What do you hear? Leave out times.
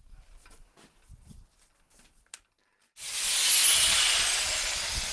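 Light knocks and handling noise.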